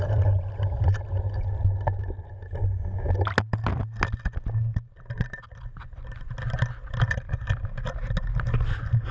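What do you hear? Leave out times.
Muffled water noise and knocking heard through a GoPro Hero 2's waterproof housing mounted on a cod jigger underwater, with a low hum underneath.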